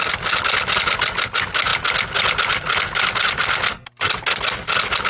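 Typewriter keystrokes in a quick, even run of several clicks a second, with a short break about four seconds in.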